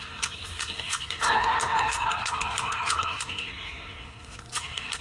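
A run of sharp clicks at irregular intervals, about a dozen, with a short pitched cry from a child about one and a half seconds in.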